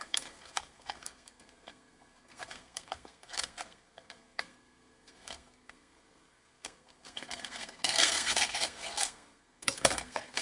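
Scattered light clicks and taps as a copper-clad PCB blank is unclamped and handled on the aluminium slot-profile bed of a mini CNC engraver, with louder rubbing, scraping stretches about eight seconds in and again near the end as the board is moved. A faint steady hum runs underneath.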